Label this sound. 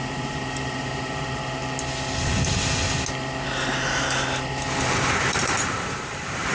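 high-voltage arc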